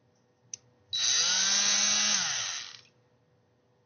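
Handheld rotary tool with a radial bristle disc: a switch click, then the motor spins up, runs for about two seconds and winds down. It is a short test run to check the direction of rotation.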